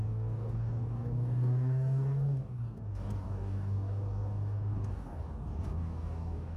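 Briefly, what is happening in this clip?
Audi TT's engine accelerating hard, heard from inside the cabin.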